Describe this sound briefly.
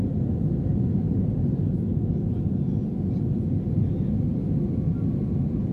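Steady low roar of a jet airliner's engines and rushing air, heard from inside the cabin during the climb after takeoff.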